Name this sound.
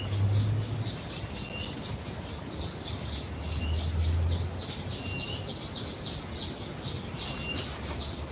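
insects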